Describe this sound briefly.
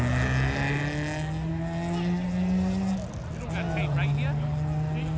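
Car engine held at high revs.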